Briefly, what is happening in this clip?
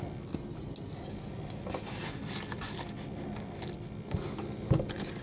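Small plastic building bricks clicking and scraping as they are pressed together by hand, in irregular sharp clicks.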